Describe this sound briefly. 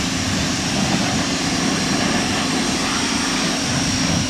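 Pressure washer running and spraying water onto a car.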